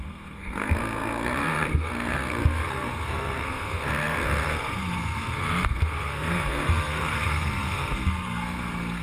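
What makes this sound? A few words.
motorcycle engine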